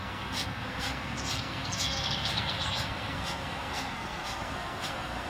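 Rapid forceful exhales through the nose of kapalabhati breathing, about three sharp puffs a second, each driven by snapping the belly in, over a low steady rumble.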